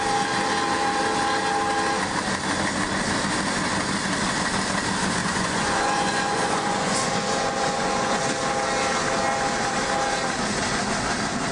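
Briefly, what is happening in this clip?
Norfolk Southern freight locomotive's air horn sounding a chord of several notes in four blasts, the last one short. Under it is the steady rush of road and wind noise from a car keeping pace with the train.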